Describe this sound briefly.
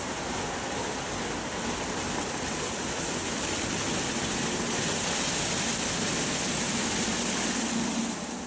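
WashTec gantry car wash running another wash pass over a car: an even rush of water spray and rotating brushes.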